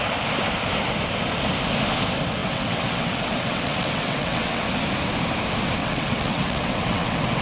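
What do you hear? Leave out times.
Ocean surf breaking, a steady even roar of waves.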